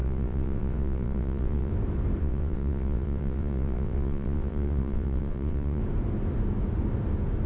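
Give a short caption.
Lexus RX 350h's four-cylinder hybrid engine running hard under full-throttle acceleration, heard inside the cabin.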